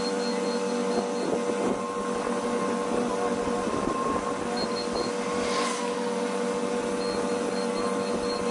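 Bobcat T66 skid-steer loader's diesel engine running at a steady speed with a constant whine over the drone, and one short knock about five and a half seconds in.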